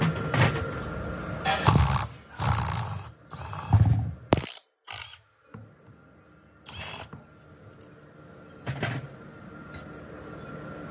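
A two-jaw puller drawing a bearing off the shaft of an electric motor rotor: sharp metal clicks and short bursts of a tool turning the puller's screw, with a quiet gap in the middle.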